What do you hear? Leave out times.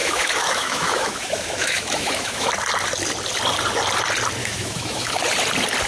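Small lake waves lapping and splashing irregularly against a pebble beach and driftwood logs.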